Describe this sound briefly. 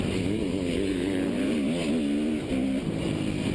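Honda CRF250 motocross bike's single-cylinder four-stroke engine running hard under the rider, its pitch rising and falling again and again as the throttle is opened and shut. Heard close up from a helmet camera.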